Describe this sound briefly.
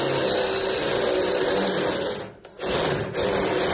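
Electric drill with a hole-saw bit cutting a round hole through a wooden door.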